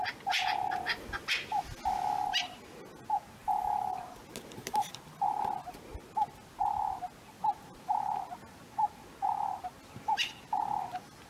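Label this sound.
francolin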